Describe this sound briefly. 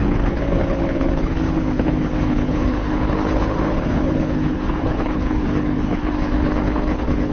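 Motorcycle engine running hard at highway speed.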